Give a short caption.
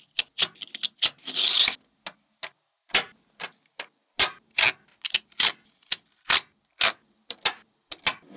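Small magnetic balls clicking and snapping together as rows of them are set down and joined into a block: many sharp, irregular clicks, with a few short stretches of rattling and rubbing as clusters slide against one another.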